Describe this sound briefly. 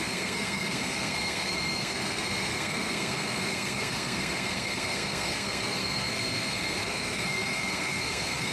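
Steady machinery-room noise.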